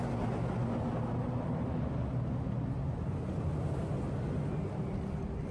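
A large engine running steadily: a low rumble holding a constant pitch, slowly easing a little in loudness.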